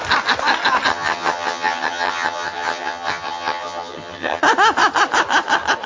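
A man laughing hard and uncontrollably in quick, repeated bursts, several a second, getting louder and higher-pitched about four and a half seconds in.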